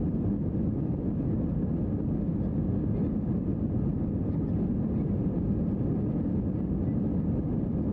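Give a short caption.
Airbus A320 jet engines running steadily at taxi power, heard inside the cabin as an even rumble with a faint steady whine above it.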